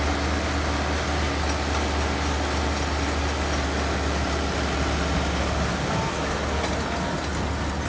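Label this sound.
tractor engine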